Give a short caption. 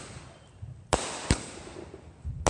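A consumer fireworks cake firing aerial shots in sequence.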